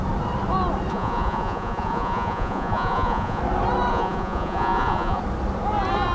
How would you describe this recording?
at dawn, nocturnal and day sonic scape merges, celebrating life with full voices ...